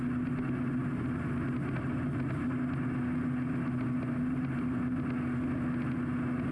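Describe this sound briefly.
An unlimited hydroplane's Lycoming T55 turbine engine running at full racing speed, a loud, steady, even tone mixed with rushing wind and water spray from the hull, heard onboard right beside the exhaust.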